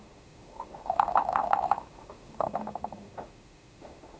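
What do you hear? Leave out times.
Backgammon dice rattling in a cup and tumbling onto the board in two quick clattering runs, with sharp single knocks of checkers set down and the game clock's button being pressed.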